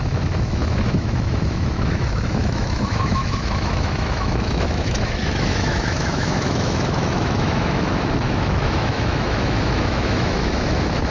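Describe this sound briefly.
Go-kart engine running hard at racing speed, heard from onboard the kart, a loud steady drone.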